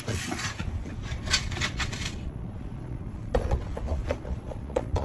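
Handling noise of a wooden sign being taken down from vinyl siding: rubbing and scraping against the siding for about two seconds, then a few light knocks and clicks.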